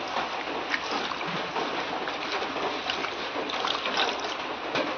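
Water pouring in a steady stream into a steel bowl of leafy greens, splashing and trickling as the greens are rinsed.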